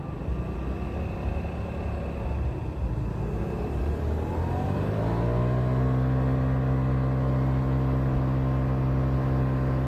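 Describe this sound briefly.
Small scooter engine pulling away.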